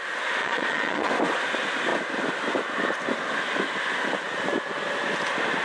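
Gusty wind buffeting the microphone over the steady rush of a Boeing 777-200ER's jet engines as the airliner rolls along the runway after landing.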